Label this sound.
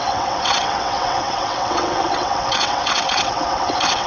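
camera shutter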